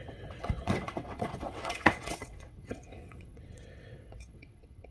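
Plastic packaging rustling and crinkling as plastic model-aircraft parts are handled and lifted out of their plastic tray. There is a sharp click about two seconds in, and the handling grows fainter after about three seconds.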